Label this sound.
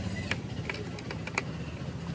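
engine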